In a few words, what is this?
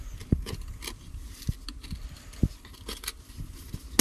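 machete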